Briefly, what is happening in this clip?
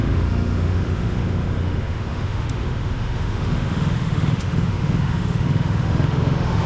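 Street traffic noise, with a motor vehicle engine running steadily.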